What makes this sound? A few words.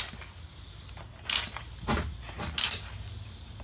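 air pump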